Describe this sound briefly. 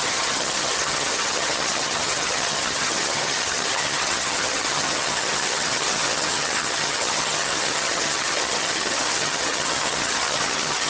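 Fountain water jets rising in a ring and splashing back into a shallow pool.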